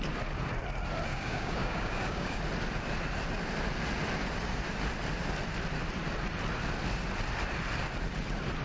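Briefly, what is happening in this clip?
Loud, steady airflow buffeting the microphone of a camera riding on a gliding RC sailplane, with a heavy low rumble.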